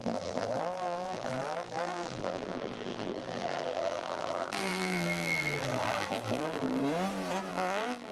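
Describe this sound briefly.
A Mk2 Ford Escort rally car's engine revving hard as it spins donuts, the pitch rising and falling over and over with the throttle while its rear wheels spin on loose gravel.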